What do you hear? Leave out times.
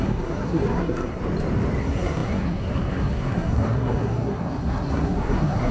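NYC subway train running along elevated track, heard from on board: a steady rumble of steel wheels on the rails.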